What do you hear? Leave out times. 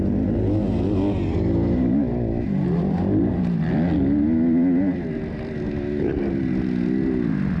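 Kawasaki KX250F motocross bike's single-cylinder four-stroke engine heard from on board while racing, revved hard and shifted. Its pitch climbs and drops over and over as the throttle opens and closes.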